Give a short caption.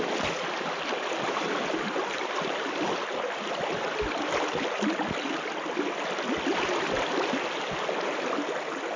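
River water running, a steady rush of flowing water, with occasional small clicks.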